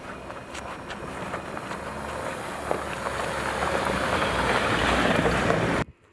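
Jeep Wrangler Rubicon driving over a rocky dirt trail toward and past, tyres crunching on gravel with the engine's low hum underneath. It grows steadily louder as the Jeep nears and cuts off abruptly near the end.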